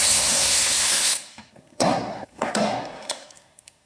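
Cordless power ratchet running steadily as it spins out a fastener at the front wheel opening, stopping abruptly about one and a half seconds in. A few sharp clicks and knocks follow.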